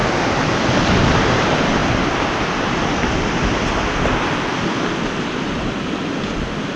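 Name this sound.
water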